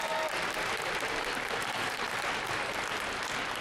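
Audience applauding, with a voice or two calling out at the start, the clapping dying away gradually.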